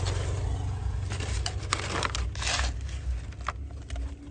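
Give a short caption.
Small metal garden trowel digging into and scooping medium-grade building sand, a series of irregular gritty scrapes and crunches as the blade cuts the pile and sand drops into a plastic tray, over a steady low rumble.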